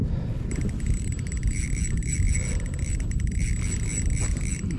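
Wind buffeting the microphone on open lake ice: a low, gusting rumble.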